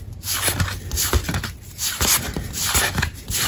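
A stack of cardboard trading cards being thumbed through by hand: soft swishes and light clicks, about two a second, as each card is slid off the front of the stack and tucked behind the rest.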